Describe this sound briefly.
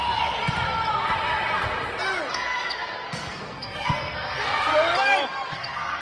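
Volleyball being played on a hardwood gym floor: a few sharp ball hits and bounces, with short sneaker squeaks, over players' shouts and chatter echoing in the hall.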